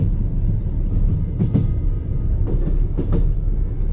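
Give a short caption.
Sleeper train running, heard from inside the compartment: a steady heavy rumble of the wheels on the rails.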